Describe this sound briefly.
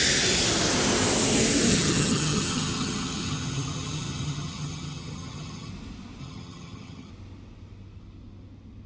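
An aircraft passing by.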